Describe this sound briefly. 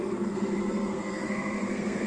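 G-scale model SD-45 diesel locomotives pulling a train along garden railway track, a steady running hum of motors and wheels on rail.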